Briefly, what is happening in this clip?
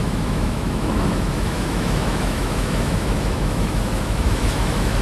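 Steady rush of wind and sea water around a passenger ferry under way.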